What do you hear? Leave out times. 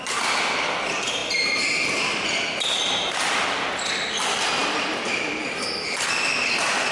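Badminton rally.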